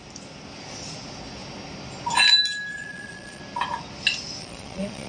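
Stainless steel kitchen vessels clinking. One loud ringing clink about two and a half seconds in, then a few lighter clinks.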